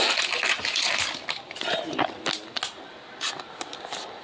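Trading cards and a clear plastic card sleeve being handled: a short rustle at the start, then scattered light clicks and ticks of card and plastic.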